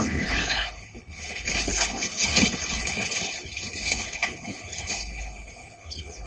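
Irregular rustling and scraping, with a few small clicks, as a wrapped brick-shaped package is handled and checked. Faint short bird chirps sound twice in the second half.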